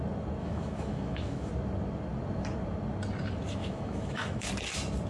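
Dry, papery crackling and rustling of red onion skin being peeled off by gloved hands, in a cluster of crisp crackles in the second half, loudest about four and a half seconds in, with a few lighter rustles before it.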